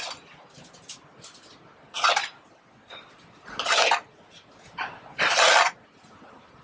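Metal spoon scraping pasta out of a frying pan and into a ceramic bowl: a series of short scrapes, several of them loud.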